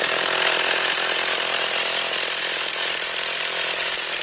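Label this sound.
chainsaw engine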